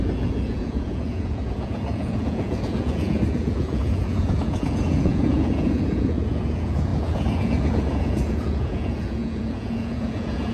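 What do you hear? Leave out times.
Steel wheels of a passing CSX mixed freight train's cars rolling on the rails, a steady loud rumble with clicking over the rail joints.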